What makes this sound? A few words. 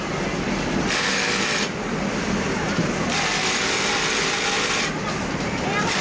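sewing machine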